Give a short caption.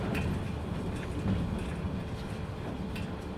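Running sound inside a JNR 183 series electric multiple unit motor car (MoHa 182) with MT54 traction motors, heard at speed: a steady rumble with a faint hum and wheels clicking over rail joints.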